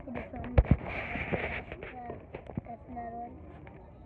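Children's voices in short fragments, with a couple of sharp knocks about a second in from the phone being handled against its microphone.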